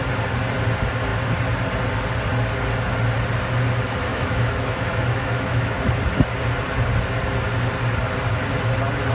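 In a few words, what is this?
ferry engine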